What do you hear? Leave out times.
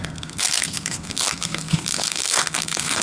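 Foil wrapper of a 2011 Totally Certified trading card pack being torn open and crinkled by hand.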